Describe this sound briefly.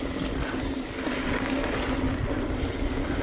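Mountain bike descending a loose dirt trail, heard from a chest-mounted action camera: wind rumble on the microphone, tyres crunching and sliding on loose dirt and gravel, and the bike clattering over bumps, with a steady buzz underneath.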